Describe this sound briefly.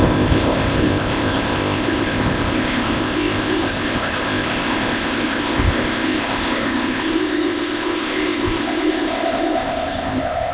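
Running noise of a green-liveried Chinese passenger train heard from an open window: wheels rumbling on the rails.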